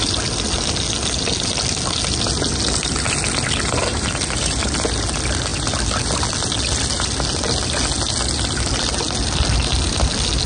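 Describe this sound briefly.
Slices of beef sizzling on a hot grill pan, a steady hiss with occasional sharp pops of spattering fat.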